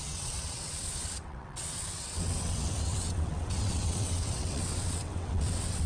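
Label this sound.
spray can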